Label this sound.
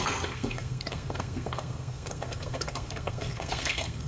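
pouring water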